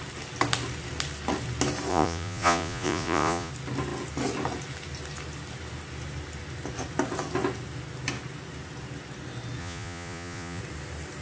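Sliced onions, garlic and cashews sizzling as they fry in oil in an aluminium kadhai, the onions being browned. A metal spoon scrapes and clinks against the pan now and then as they are stirred, most often in the first half and again a little after the middle.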